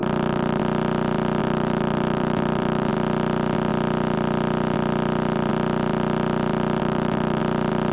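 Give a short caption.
Radio pulses of the Crab Pulsar (PSR B0531+21) converted to sound.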